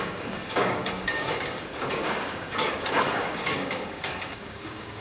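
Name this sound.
cattle headlocks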